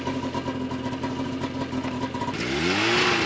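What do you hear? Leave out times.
Snowmobile engine idling with a steady pulsing note.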